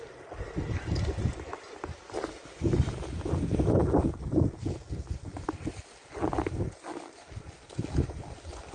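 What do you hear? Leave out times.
Sled dogs of a team setting off from a checkpoint, heard among faint voices.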